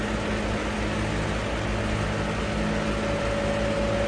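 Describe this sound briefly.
Steady machine hum with a constant low drone and a thin, even whine above it, unchanging throughout.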